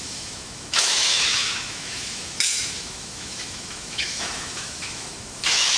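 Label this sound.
power screwdriver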